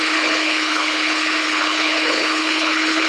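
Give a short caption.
Electric hand mixer running steadily, its twin beaters whisking pancake batter in a plastic bowl.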